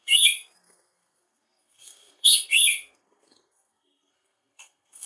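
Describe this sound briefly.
Red-whiskered bulbul (jambul) giving short, sharp calls.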